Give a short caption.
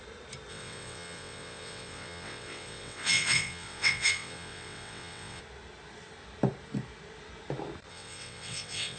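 Metal-on-metal clinks and taps from a hammer and screwdriver on the rusty cast-iron housing and end cover of an old pond aerator motor being taken apart.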